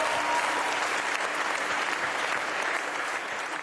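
Audience applauding at the end of a live country-gospel band set, with a voice or two calling out near the start. The applause fades down near the end.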